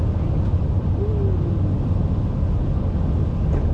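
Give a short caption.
Ferry's engines running steadily under way, with the propellers churning the wake: a loud, even low rumble with rushing water over it.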